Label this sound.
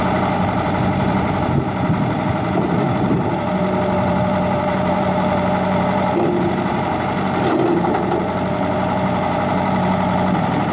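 tractor engine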